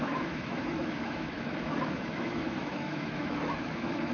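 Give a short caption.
G&E metal shaper running.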